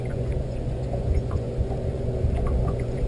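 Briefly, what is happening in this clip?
Steady low motor hum on a fishing boat, under a rumble of wind and water, with a few faint clicks from a spinning reel being cranked.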